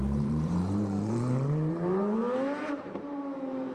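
Porsche 991 GT3's flat-six engine through an iPE aftermarket exhaust, accelerating hard as the car pulls away. The engine note climbs steadily for nearly three seconds, drops sharply at an upshift, then falls slowly in pitch.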